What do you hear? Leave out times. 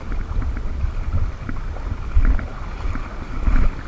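Water sloshing and splashing close to the camera, irregular and continuous.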